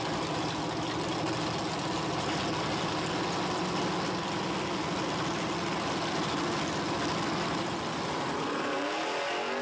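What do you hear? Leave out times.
Drag-racing muscle car V8s at the starting line, loud and rough.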